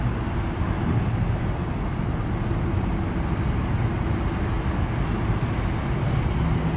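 A string of tank cars rolling slowly through the yard: a steady low rumble of wheels on rail. A faint high chirp repeats about three times a second over it and fades out about two-thirds of the way through.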